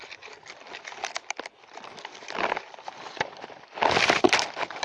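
Close, scratchy handling noise with scattered sharp clicks, loudest about four seconds in, as a phone rubs against clothing and a clip is worked through a crab pot's mesh.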